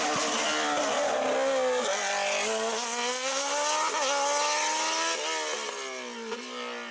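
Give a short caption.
Open-cockpit sports prototype race car's engine revving hard through a cone slalom, the revs climbing and dropping again and again as the driver brakes, shifts and accelerates between the chicanes.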